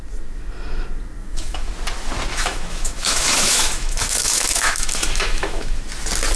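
Paper rustling and crinkling as a sheet of paper or letter is handled and passed across a table, in irregular strokes starting about one and a half seconds in.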